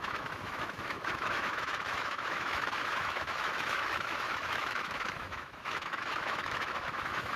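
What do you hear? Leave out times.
Steady rush of wind and road noise from a motorbike riding in traffic, dipping briefly a few times.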